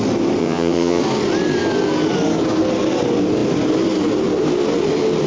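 A field of winged sprint cars racing on a dirt oval, several engines running at once, their pitch rising and falling as the cars work around the track.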